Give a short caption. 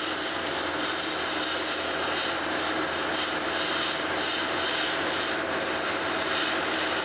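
Metal lathe running with an insert tool cutting into the face of a spinning cast iron Durabar disc: a steady scraping cut with a high hiss over the hum of the machine.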